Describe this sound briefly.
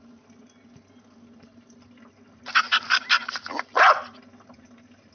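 Recorded animal sounds.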